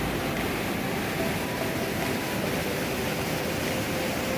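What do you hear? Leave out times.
Water released under high pressure from a dam outlet, rushing and churning white down a concrete spillway channel: a loud, steady rush of water.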